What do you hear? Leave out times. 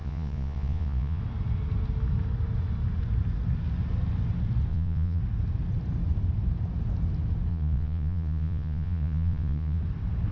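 Steady low rumble of a car being driven: engine and road noise.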